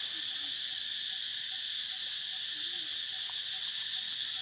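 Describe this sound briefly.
Insect chorus droning steadily at a high pitch, several fixed tones layered together without a break.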